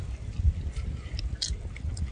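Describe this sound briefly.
Close-up chewing of food, with many short sharp clicks scattered through it over a low rumble.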